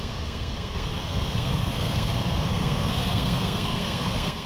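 Sea surf washing over a rocky shore, a steady rush of water with wind rumbling on the microphone, dropping a little in level near the end.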